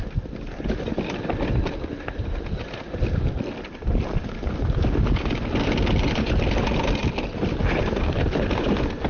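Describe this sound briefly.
Electric mountain bike riding down a rough trail: wind buffeting the microphone, with the bike rattling and knocking over bumps all the way through.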